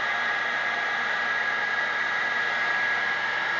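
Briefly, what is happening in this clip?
Handheld hair dryer switched on, blowing with a steady rush of air and a high whine.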